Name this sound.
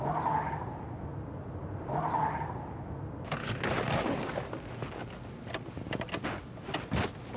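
car interior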